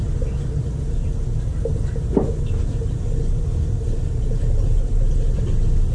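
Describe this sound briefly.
Crown hot-water boiler running on a call for heat: a steady low rumble from the burner and flue, with a few scattered clicks and ticks.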